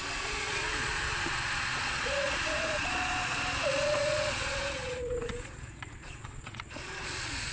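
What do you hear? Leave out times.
A child humming engine noises with her voice: short wavering tones that rise and fall, broken into many pieces.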